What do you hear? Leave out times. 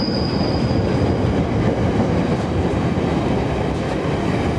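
Freight train wagons rolling past at close range: a steady, loud rumble of wheels on rail.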